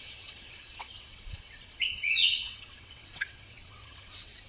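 A short, high animal call about one and a half seconds in that steps up in pitch over about half a second, heard over faint outdoor background with a few small ticks.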